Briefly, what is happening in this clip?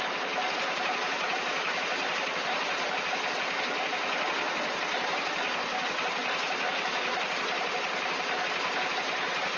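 Wassun coffee cherry pulping machine running steadily, belt-driven by a small single-cylinder petrol engine. A continuous engine note mixes with the rattle of the machine as coffee cherries pass through it.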